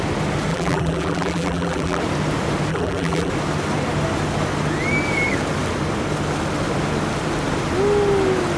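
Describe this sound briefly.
River tour boat's engine running with a steady low hum under a constant rush of water and wind.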